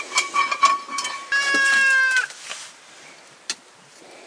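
A few light clinks with a ringing tone, then a steady, meow-like animal cry lasting about a second, followed by one faint tick.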